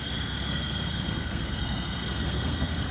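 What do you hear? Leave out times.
Boeing CH-47 Chinook tandem-rotor helicopter running in flight, with a steady beat of rotor and engine noise.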